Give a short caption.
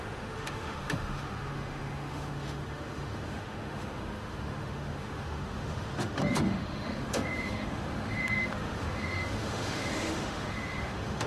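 2012 Toyota Alphard's power sliding door.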